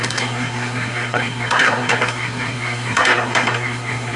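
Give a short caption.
Rectangular metal tamagoyaki pans knocking and clinking against the steel stove grates as they are handled, in scattered irregular knocks, some with a short metallic ring.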